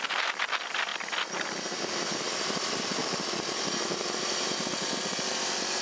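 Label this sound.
motorcycle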